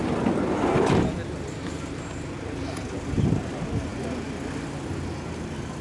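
A Toyota Noah minivan's sliding door slamming shut with one loud thump about a second in, then the van's engine running as it pulls away.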